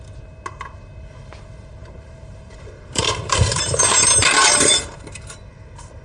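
A metal teaspoon clinking and rattling for about two seconds midway through, as a drink is made in a paper cup. It starts suddenly and stops just as suddenly, with a couple of faint clicks before it.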